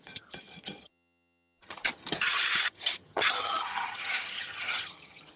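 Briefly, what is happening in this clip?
Fish fillets sizzling loudly as they shallow-fry in hot oil in a kadai.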